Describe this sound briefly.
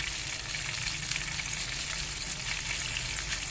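Salted fish frying in hot oil in a pan.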